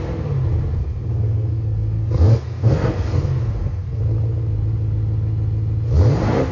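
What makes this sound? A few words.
car engine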